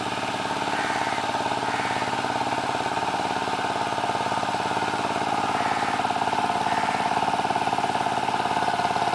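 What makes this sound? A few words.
power tiller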